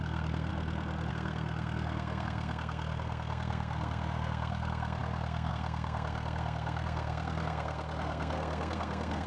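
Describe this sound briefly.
1938 Allis-Chalmers B tractor's four-cylinder engine running steadily as the tractor is driven around.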